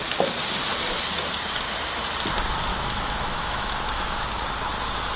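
Seekh kebabs on skewers sizzling over a charcoal grill: a steady hiss with scattered crackles and pops from the coals.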